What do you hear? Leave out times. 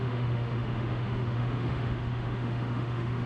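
Heavy demolition machinery's engine running steadily.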